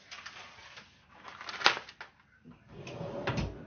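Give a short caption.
Handling noises: a paper sandwich wrap sheet rustling as it is laid on a stone cooling slab and smoothed by hand.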